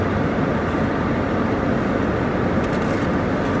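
Steady, even background rumble inside a car's cabin, with no distinct events.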